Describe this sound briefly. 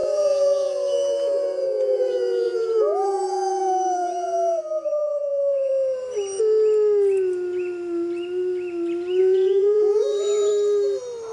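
A pack of arctic wolves howling in chorus.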